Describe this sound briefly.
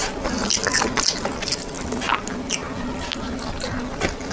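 A person eating a rice-and-curry meal close to the microphone: steady chewing with many irregular sharp wet smacks and crunches.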